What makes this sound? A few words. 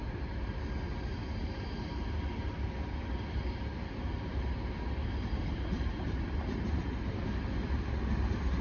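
diesel locomotive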